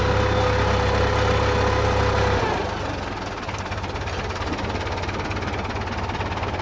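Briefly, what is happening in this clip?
IMT 558 tractor's diesel engine running steadily.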